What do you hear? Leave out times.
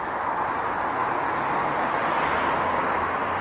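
Street traffic: cars passing one after another on a city road, the tyre and engine noise swelling and fading in several waves.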